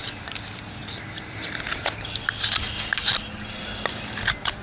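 Beavercraft sloyd knife whittling a green pine spoon blank: a string of short, irregular scraping cuts and clicks as the blade takes small chunks at a time.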